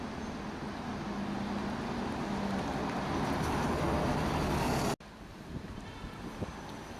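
Single-deck bus driving past close by, its engine running with a steady low hum that grows louder as it nears. It is cut off suddenly about five seconds in, leaving quieter street traffic and wind on the microphone.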